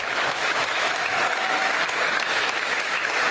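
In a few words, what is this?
audience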